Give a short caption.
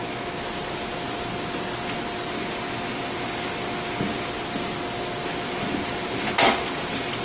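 Metal bar clamps being positioned and tightened.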